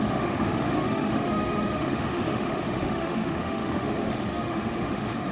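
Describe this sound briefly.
SNCB class 18 Siemens electric locomotive pushing a rake of M6 double-deck coaches away down the line: a steady rumble of wheels on rail with a thin steady whine, fading slowly as the train recedes.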